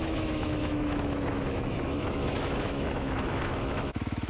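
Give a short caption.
Honda CRF250R's 250 cc single-cylinder four-stroke engine running at full throttle toward its 77 mph top speed.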